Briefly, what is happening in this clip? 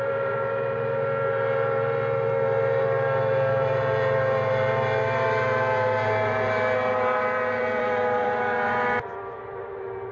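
Racing hydroplane boat engines whining at high revs, several engines at slightly different pitches at once.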